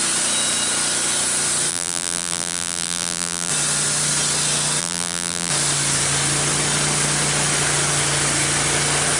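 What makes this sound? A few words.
sawmill engine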